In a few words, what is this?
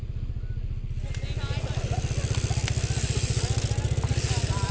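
motorcycle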